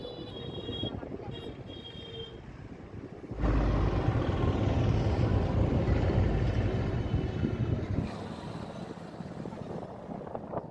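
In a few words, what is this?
car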